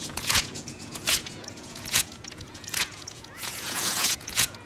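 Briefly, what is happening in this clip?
Sheets of paper being torn and ripped apart by hand in a rapid, irregular series of sharp rips.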